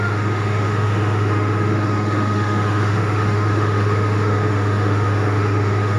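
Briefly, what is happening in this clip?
Casagrande rotary bored-pile drilling rig's diesel engine running steadily under load as the rig drills the pile hole.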